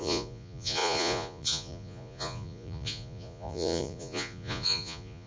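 Metal spoons clicking against bowls and soup being sipped while eating: scattered light clinks, with louder ones about a second in and again about four and a half seconds in.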